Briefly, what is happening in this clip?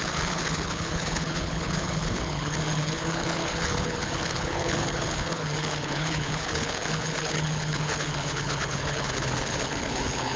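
DJI quadcopter's electric motors and propellers buzzing loudly, heard through a small keychain camera mounted on the drone itself: a steady hum whose pitch drifts up and down as the drone manoeuvres, over a constant hiss of rushing air.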